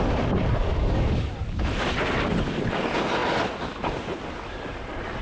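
Skis scraping and hissing across choppy, wind-packed snow at speed, under heavy wind buffeting on the microphone. The noise swells and eases in surges, loudest in the first half and again near the end.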